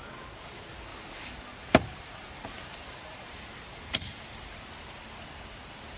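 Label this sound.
chopping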